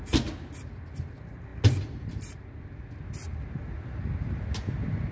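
Aerosol spray can of black paint spraying in several short bursts, laying a base coat on small metal parts. A low rumble runs underneath, swelling near the end.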